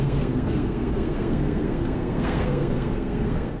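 Strong wind outside, heard as a steady low rumble with a faint hiss on top, which cuts off just before the end.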